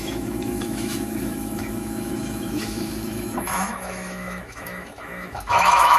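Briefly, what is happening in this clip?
Coffee brewing.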